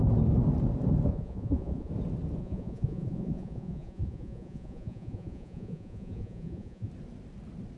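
Rolling thunder: a deep rumble that swells at the start, is loudest for about two seconds, then slowly fades away.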